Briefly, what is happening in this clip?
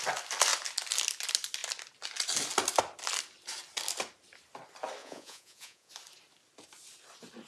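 Wrapped gift boxes being handled and packed into a cardboard storage box: wrapping paper rustling and crinkling, with knocks as packages are set down.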